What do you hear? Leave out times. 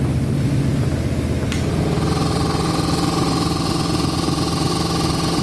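Ford 351 Windsor V8 crate engine with a hydraulic roller cam running on an engine dyno.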